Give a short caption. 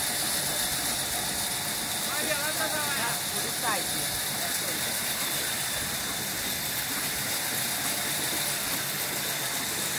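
Band sawmill running steadily with a constant hiss while a large beam of hardwood is guided along the blade.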